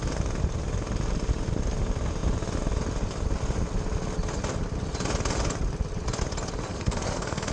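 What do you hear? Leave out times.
Racing kart engine running hard from an onboard camera, a fast, rattly pulsing with a steady hum, easing off in short dips a few times as the kart goes around the dirt track.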